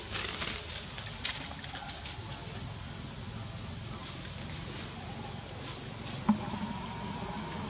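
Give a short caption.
Steady high-pitched drone of insects.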